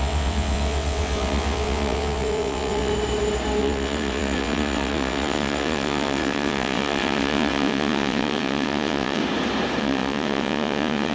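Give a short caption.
Europorte Euro 4000 diesel locomotive approaching and passing, its EMD two-stroke V16 engine giving a loud low throb.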